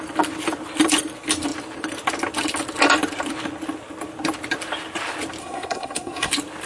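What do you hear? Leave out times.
A yellow C-clamp and a metal heat block clicking and knocking irregularly as they are fitted and clamped under a steel press frame.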